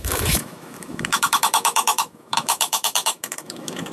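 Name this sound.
ratchet wrench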